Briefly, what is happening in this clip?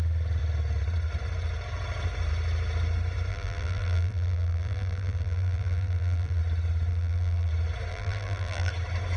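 Yamaha Grizzly 600 ATV's single-cylinder engine running steadily at a slow crawl, with a backhoe tractor's engine running just ahead.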